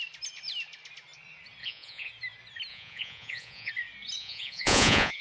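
Birds chirping, and one loud gunshot about four and a half seconds in.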